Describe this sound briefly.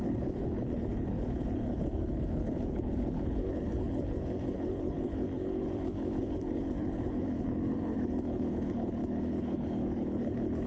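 Yamaha YZ250 two-stroke dirt bike engine running under load off-road.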